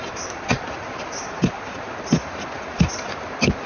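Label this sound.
digging tool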